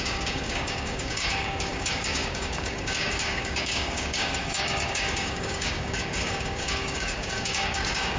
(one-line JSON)
{"title": "La Rochelle, France - Its raining", "date": "2018-05-26 09:20:00", "description": "A constant rain is falling on La Rochelle this morning. Drops make percussive sounds on a metallic bench.", "latitude": "46.15", "longitude": "-1.17", "timezone": "Europe/Paris"}